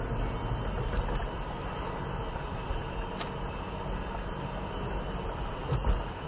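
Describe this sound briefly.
A car driving on a city street, heard from inside the cabin: a steady engine hum and tyre noise on the road.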